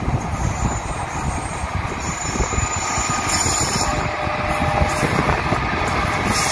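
Class 66 diesel locomotive with its two-stroke V12 engine, hauling a train of hopper wagons, approaching. The engine and the rumble of wheels on the rails grow steadily louder.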